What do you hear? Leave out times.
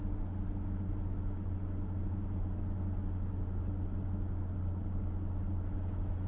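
Chevrolet V8 car cruising at a steady speed: a constant low engine drone mixed with road noise, holding the same pitch and level throughout.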